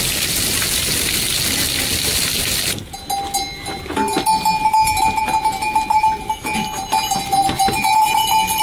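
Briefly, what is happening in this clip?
Steady rain falling.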